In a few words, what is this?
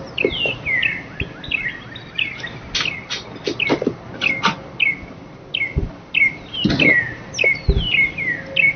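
songbird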